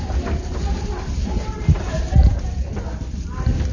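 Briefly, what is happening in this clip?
Footsteps along a carpeted corridor with the rustle and knock of carried bags, a run of irregular dull thumps.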